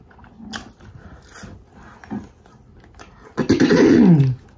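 Eating mouth sounds: a few soft smacks and clicks, then about three and a half seconds in a loud, raspy, breathy vocal exhale about a second long that falls in pitch.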